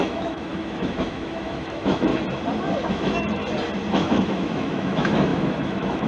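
Isumi Railway diesel railcar running along single track, heard from inside the car: a steady engine drone with the wheels clacking over rail joints every second or two.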